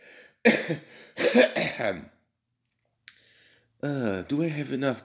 Sound effects > Human sounds and actions
fart question mark sound funny tried by an full UNprofessional
i looked for a questionmark fart-sound but i only found one... so i tried to create one by myself, i totally failed, but: i hope it inspires others to create a nice questionfart which i can use for one of my fun-vids in which two persons talk with eachother by farts... ... likewise as me and a friend did many years ago in a lunchroom ( only 3 words each, of which my friend by accident started with a questionsound so i "had to" reply which was easy because i started laughing so my guts started to rumble anyway.... ) so: a questionmarkfart ends with a higher tone... > can somebody help me ? yes: with this "?fart" ... ... i know ya advise mental help alsio ... ha ha haha ha ha ... ha...
humor, funny, trials, laugh, trial-attempts, flatulation, voice, unprofessional, laughing, trial, stupid, attempt, attempts, trying, weird, fart, questionmark, gas, question, virgin